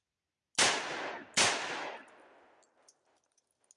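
Two revolver shots from a Taurus 692, about 0.8 s apart, fired on a timed two-shot drill. Each is a sharp crack that trails off in a long echo.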